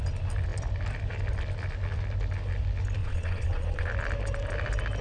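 Steady low rumble of an electric skateboard's wheels rolling on asphalt, under a quick, continuous run of small clinks and clicks from a running husky's harness and leash.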